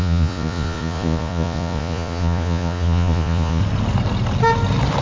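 A car engine running steadily, with a single short horn toot about four and a half seconds in.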